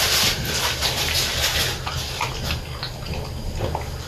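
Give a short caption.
Small dog eating soaked, mushy food from a plastic bowl: quiet chewing with scattered small clicks.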